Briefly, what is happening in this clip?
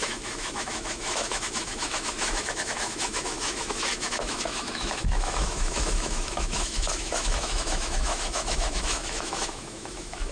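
Sanding of a leather shoe sole.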